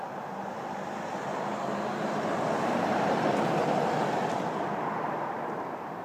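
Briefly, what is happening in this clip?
A vehicle passing by.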